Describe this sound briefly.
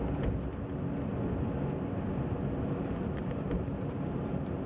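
Steady road and engine noise heard from inside a moving vehicle's cabin, an even rumble with a low hum.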